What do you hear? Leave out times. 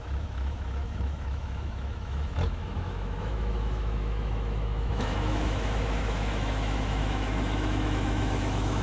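Diesel engine of a Kubota DC-105X combine harvester running steadily under load.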